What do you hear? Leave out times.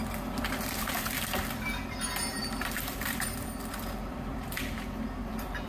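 Engines of tree-removal machinery running steadily.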